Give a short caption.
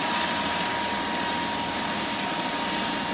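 Rescue helicopter's turbine engines and rotor running steadily, with a high whine over the rotor noise.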